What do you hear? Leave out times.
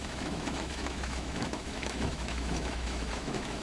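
Steady hiss of street-stall background noise with a few sharp clinks of steel utensils.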